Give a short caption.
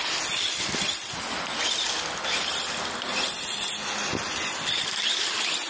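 Electric motor and drivetrain of an HSP Brontosaurus Pro brushless radio-controlled truck running as it drives across grass, the sound swelling and dipping with the throttle over a steady high hiss.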